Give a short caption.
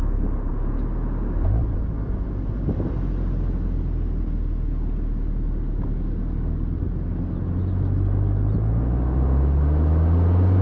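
Akrapovic exhaust of a VW Golf 8 R's 2.0-litre turbocharged four-cylinder, heard at the tailpipe while driving in Normal mode.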